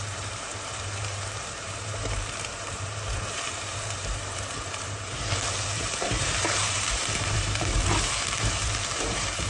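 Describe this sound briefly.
Onions, tomato and spices sizzling as they fry in oil and ghee in a clay pot, stirred with a wooden spoon.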